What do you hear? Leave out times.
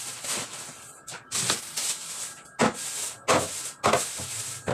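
Knocks and plastic-bag rustling as groceries are put into a refrigerator.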